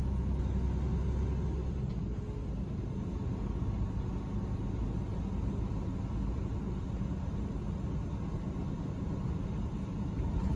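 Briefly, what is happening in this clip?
Steady rumble of a truck's engine and road noise heard inside the cab at highway speed.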